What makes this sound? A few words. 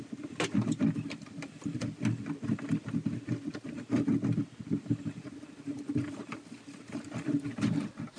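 rag rubbing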